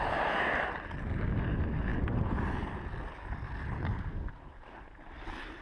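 Hockey skate blades scraping and gliding on pond ice, with wind buffeting a head-mounted action camera's microphone as a low rumble that eases off about four seconds in. A few faint sharp clicks come through.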